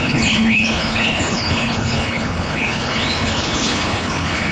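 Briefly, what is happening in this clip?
Many small birds chirping, short overlapping calls that keep up without a pause.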